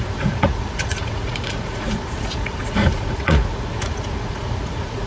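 A few faint clicks and one sharper click about three seconds in: small metal parts of an Abu Ambassadeur 5600SX baitcasting reel being handled as the tie-down collar is fitted over the handle's cap nut.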